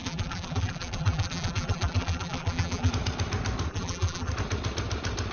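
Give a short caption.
Gas snow blower engine running steadily under load while the auger chews through deep snow and the chute throws it clear, a constant low hum with a fast, even pulse.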